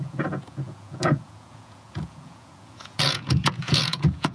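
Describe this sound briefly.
Handheld gas blowtorch hissing steadily as it heats the propeller-shaft coupling so it can be slid onto the shaft.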